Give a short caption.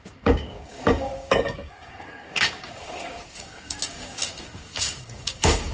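Five sharp knocks or thuds at uneven intervals.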